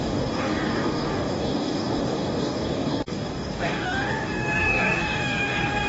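Tabby kitten meowing: a short, slightly falling meow about half a second in, then a long, high meow from about three and a half seconds in that wavers at first and then holds steady.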